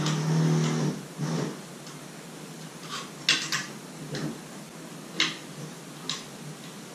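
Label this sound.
3D printer parts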